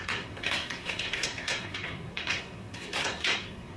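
Plastic packaging crinkling in irregular crackles as it is handled, with a louder crackle about three and a half seconds in.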